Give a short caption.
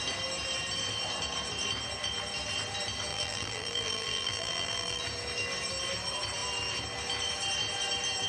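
Temple bells ringing continuously during an aarti, a dense steady metallic ringing with high sustained tones.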